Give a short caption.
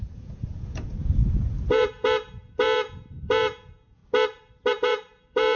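An MOCC electric dual horn with both of its horns connected, beeping in short blasts as its positive wire is tapped by hand.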